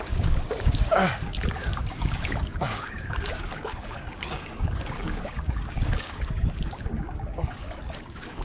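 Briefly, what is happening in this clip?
Seawater sloshing and lapping around a camera held at the surface by a swimmer, with a low, uneven rumble of water moving against the microphone.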